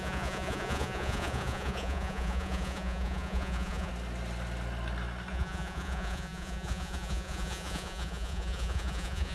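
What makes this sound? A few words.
diesel engine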